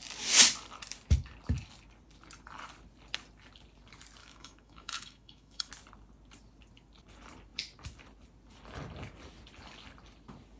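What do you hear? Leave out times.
Handling of a plastic kimchi container.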